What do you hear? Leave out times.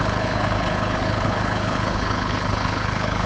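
Engine of a small farm machine running at a steady speed, one even, unchanging drone.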